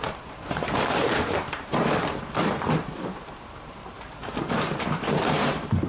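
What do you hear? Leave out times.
Paper-lined packaging being pulled off and handled around a new messenger bag: rustling and crinkling.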